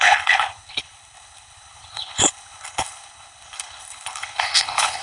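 Outdoor rural ambience with birds chirping. Two short, loud sounds come about half a second in, and two fainter ones near the end.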